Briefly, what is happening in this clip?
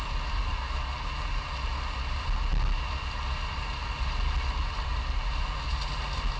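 Classic Fiat 500's air-cooled two-cylinder engine running steadily while the car is driven, with road noise.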